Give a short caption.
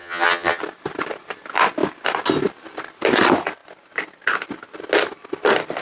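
Close-miked crunching and chewing of homemade lollipops of dried red clay and chalk: a quick, uneven run of sharp, crisp crunches.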